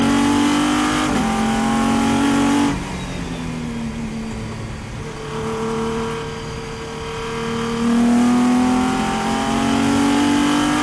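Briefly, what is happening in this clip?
Race car engine heard from inside the cockpit, accelerating hard with quick upshifts: the note climbs, drops sharply at each shift and climbs again.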